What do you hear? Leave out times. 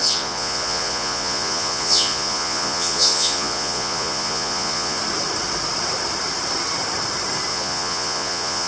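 Steady forest ambience: a high, even insect drone over the rush of running water.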